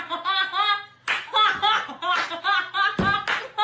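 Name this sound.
tongue click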